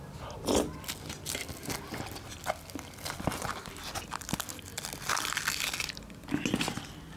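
Hands tearing crisp, puffed fried bhature bread apart, giving a run of close crinkling and crackling, with a few louder tearing bursts at about half a second in and again near the end.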